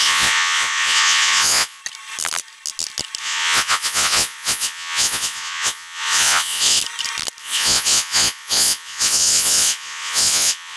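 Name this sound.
hammer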